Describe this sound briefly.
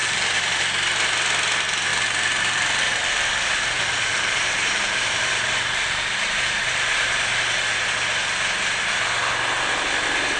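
A steady motor running with a continuous hiss.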